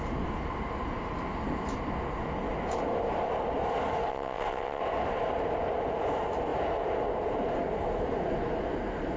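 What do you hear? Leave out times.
683-series electric limited express train running at speed, heard from inside the car: a steady rumble of wheels on rail that swells and eases. A few faint clicks are heard.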